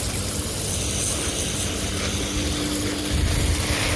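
Steady hiss of water spraying from a garden hose. A faint steady hum runs underneath, and a low rumble joins a little over three seconds in.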